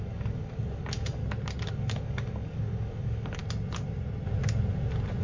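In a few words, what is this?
plastic wrapping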